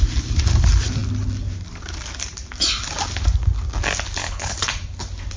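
Paper pages of a picture book being handled: scattered rustles and soft clicks, with low bumps underneath.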